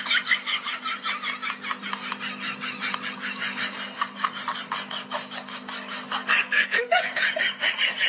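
A person laughing hard without a break, in quick high-pitched bursts several times a second, over a steady low hum.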